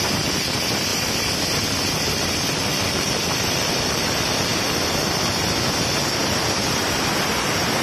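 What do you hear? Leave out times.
JKARC Cut 80 inverter plasma cutter slicing through a steel plate.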